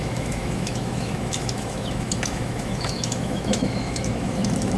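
Steady rain falling during a thunderstorm, with scattered sharp raindrop ticks. A low thunder rumble starts to swell near the end.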